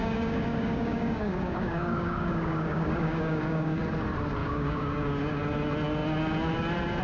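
Racing kart's two-stroke engine under load, heard from on board. The engine note drops sharply about one and a half seconds in as the kart slows for a bend, then rises steadily as it accelerates out again.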